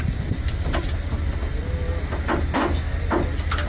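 Metal clanks and knocks from crew working on the steel excavating chain of an RM900 ballast cleaning machine, the loudest about two and a half seconds in, over a steady low rumble.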